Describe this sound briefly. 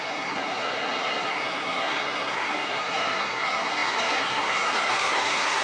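An electric passenger train approaches and passes close by, its wheels clattering in a steady rhythm over the rail joints.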